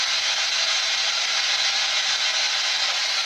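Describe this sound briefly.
Steady, even static hiss with no distinct knocks or voices.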